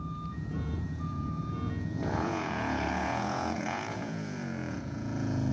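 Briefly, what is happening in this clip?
Harley-Davidson V-twin motorcycle engine revved hard in repeated surges, pitch sweeping up and down as the bike accelerates and backs off during wheelies.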